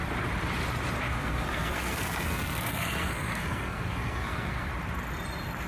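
Steady rumble of road traffic on a busy city street, cars passing without any single vehicle standing out.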